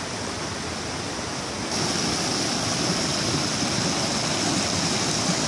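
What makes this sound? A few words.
creek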